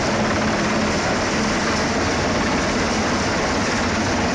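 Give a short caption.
Irish Coast Guard helicopter close overhead: a loud, steady noise of rotor and turbine engines.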